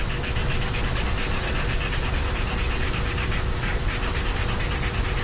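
Felt-tip marker scribbling on paper in rapid, short strokes, faint.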